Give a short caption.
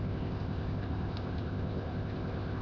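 Engine and road noise heard from inside a moving vehicle: a steady low engine drone under tyre noise, with scattered light clicks and rattles.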